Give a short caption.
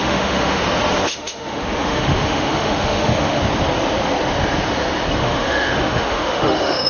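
Northern Class 156 two-car diesel multiple unit running through a station: continuous wheel-on-rail and diesel running noise.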